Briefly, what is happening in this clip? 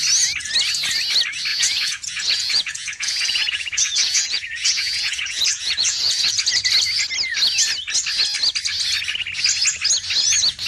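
Bird-lure recording of a noisy crowd of small birds with sooty-headed bulbuls mixed in, chattering over one another.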